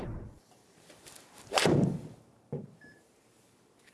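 A whoosh transition effect at the start, then a golf ball struck with an iron off a hitting mat about two seconds in, the loudest sound, followed by a softer knock a moment later.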